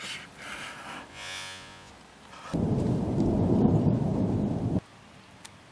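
A loud, deep rumble of thunder that breaks in suddenly a few seconds in and cuts off abruptly about two seconds later. Before it come surges of rain noise.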